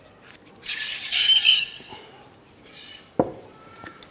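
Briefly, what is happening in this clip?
Whipped-cream siphon being charged: a click.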